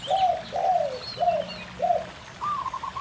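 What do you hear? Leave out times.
Zebra doves and spotted doves cooing back and forth in short phrases of three to five notes, over the faint steady babble of a stream.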